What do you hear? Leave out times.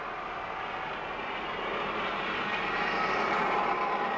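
Zipline trolley wheels running along the steel cable, a rushing whir that grows louder as the rider approaches.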